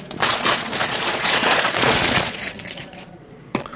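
Plastic packaging crinkling as it is handled for about two and a half seconds, then quieter, with a single light click near the end.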